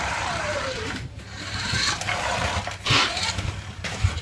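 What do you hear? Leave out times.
Toy remote-control car's small electric motor whirring as it drives across a wooden floor.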